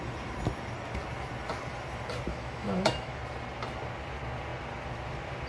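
Steady low hum of kitchen background noise with a few faint clicks, and one brief voice sound about two and a half seconds in.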